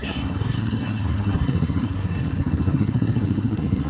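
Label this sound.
motorcycle engine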